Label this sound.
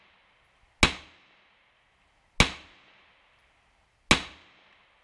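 pistol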